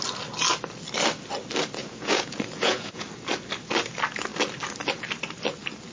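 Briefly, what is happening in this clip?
Close-miked eating of crispy fried chicken drumettes.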